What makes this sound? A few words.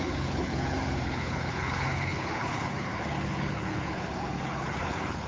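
truck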